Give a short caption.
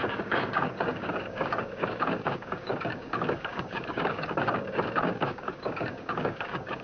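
Wagon and its draught animal crossing a wooden plank bridge: hooves and wheels clattering on the boards in a dense, irregular run of knocks.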